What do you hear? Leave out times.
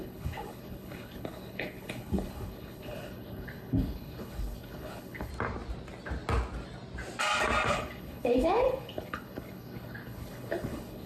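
Spatula scraping brownie batter out of a mixing bowl into a metal baking pan.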